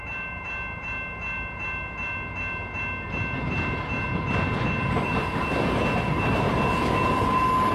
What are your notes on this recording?
Waiting for the train on a wednesday morning... Zoom H2N, 4 channels mode.